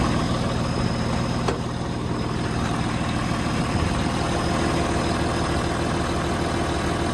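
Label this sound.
dozer engine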